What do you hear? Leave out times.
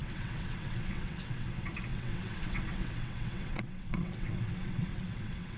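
Vehicle engine running steadily while driving on a gravel dirt road, with tyre and road noise.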